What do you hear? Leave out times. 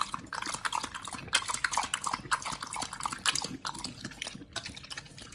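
A pit bull eating a raw meal from a bowl.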